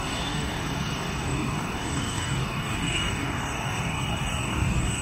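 Radio-controlled motor glider's pusher propeller and motor running as the model flies past, a steady high whine whose pitch shifts slightly partway through, over a low rumble.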